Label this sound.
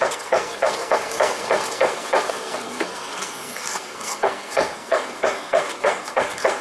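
hammering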